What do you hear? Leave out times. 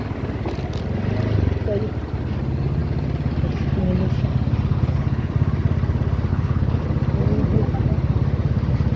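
A motorcycle engine idling steadily close by, with faint voices in the background.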